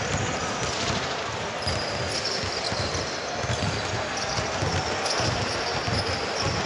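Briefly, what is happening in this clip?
Basketball bouncing on a court floor.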